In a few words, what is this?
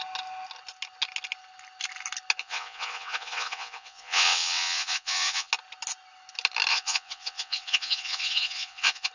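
food chopper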